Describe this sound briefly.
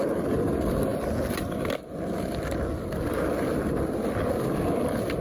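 Skateboard wheels rolling over rough asphalt with a steady rumble, broken now and then by sharp clacks of the board striking the ground as the skater pops and lands tricks.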